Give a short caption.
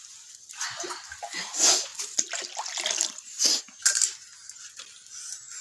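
Water splashing in a steel wok as whole eggs are put into it by hand, with a few sharp clicks.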